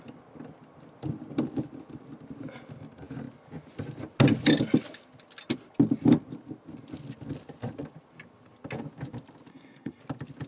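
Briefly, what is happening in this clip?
Hands and a pair of pliers working at a stuck shower-drain fitting, making irregular knocks, clicks and rubbing. The fitting won't come loose, and the repairman suspects it was glued on.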